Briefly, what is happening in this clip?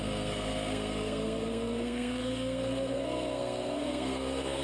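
Onboard sound of a racing motorcycle at speed, with wind noise across the microphone.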